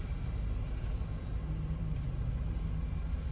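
Low, steady rumble of a car's engine and tyres heard from inside the cabin as it creeps forward in a queue, with a few light clicks near the end.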